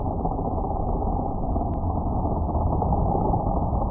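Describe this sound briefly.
A steady, muffled rumbling noise.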